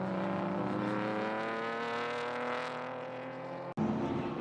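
Race car engine accelerating hard, its note climbing slowly and steadily. Near the end the sound breaks off suddenly and a car engine with a lower note takes over.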